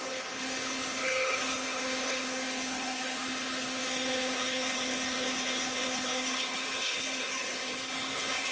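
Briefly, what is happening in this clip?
Electric detail sander with a triangular pad running steadily with a motor whine while sanding a rusty steel open-end wrench.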